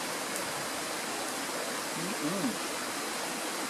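Small woodland stream running over rocks, a steady rush of water. About two seconds in, a man gives a short low hum.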